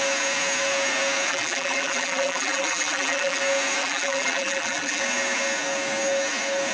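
Upright vacuum cleaner running steadily: a constant whine over the rush of air.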